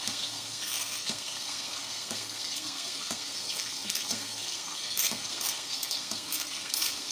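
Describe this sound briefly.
A metal spoon scraping and clicking against a stone mortar and pestle as ground spice paste is scraped off, over a steady hiss.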